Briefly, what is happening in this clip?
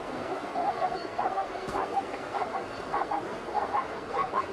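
A herd of zebras calling.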